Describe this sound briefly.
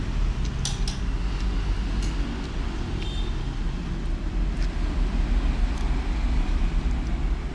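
A steady low rumble throughout, with scattered light clicks and scrapes as a metal spoon scoops rice off a paper wrapping.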